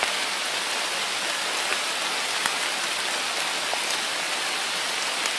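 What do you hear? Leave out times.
Heavy rain falling steadily, with scattered drop clicks in the downpour.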